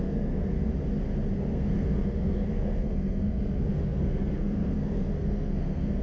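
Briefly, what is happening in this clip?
Boeing 787 cabin noise while taxiing: the engines' steady, even hum heard from inside the cabin by the window, with a constant low drone and a faint steady tone above it.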